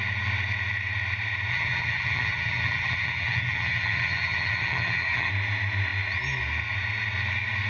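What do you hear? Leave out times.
Quadcopter's electric motors and propellers whirring steadily in flight, heard close up through the onboard camera: a steady low hum under a high whine.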